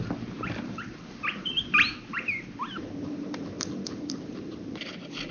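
Guinea pig squeaking: a run of short, high squeaks, some sliding up or down in pitch, over a couple of seconds, followed by a few sharp clicks.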